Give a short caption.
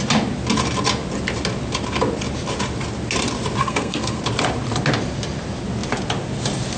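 Rubber door boot seal of an LG front-load washer being pressed and tucked by hand onto the front panel's lip.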